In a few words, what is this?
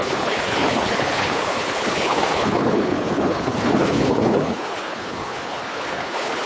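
lake waves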